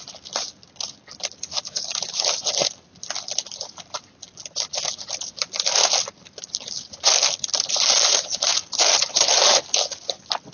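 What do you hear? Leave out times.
Crinkling and rustling of a stack of small white bags as a ribbon is untied from it and the bags are handled.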